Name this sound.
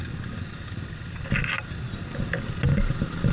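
motorcycle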